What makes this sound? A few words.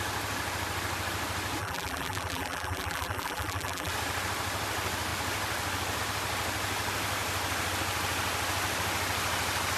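river rapids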